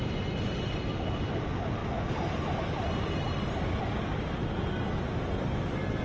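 Steady city traffic rumble with a faint wailing siren about two seconds in.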